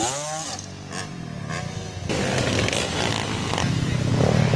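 Dirt bike engines revving on a motocross track: one bike's note sweeps up and down in the first second. From about two seconds in the engine noise grows louder, and a rising rev comes near the end.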